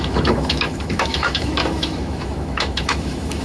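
Irregular sharp clicks and knocks of a fishing net and its floats running out over the boat's gunwale as the net is set, over the steady low hum of the boat's engine.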